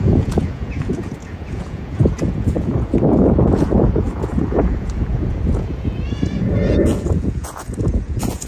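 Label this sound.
rock hammer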